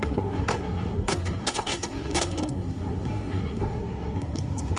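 An irregular series of sharp clicks and knocks, about a dozen, over a steady low hum.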